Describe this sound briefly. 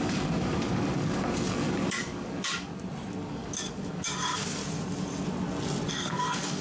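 Blacksmith's iron tongs and pokers clinking and scraping among the coals of a burning coal forge, over a steady low hum. The clinks come several times.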